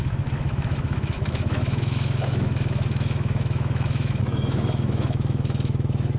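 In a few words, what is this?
motorcycle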